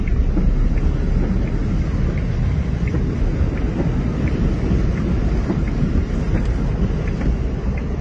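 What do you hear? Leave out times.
A car driving through heavy rain, heard from inside the cabin: a steady low rumble of the car and its tyres on the wet, flooded road, with faint scattered ticks of rain.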